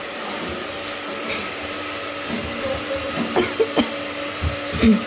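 A steady electric motor hum, with a few light clicks and taps near the end as a metal hair-colour tube is opened and squeezed into a plastic tint bowl.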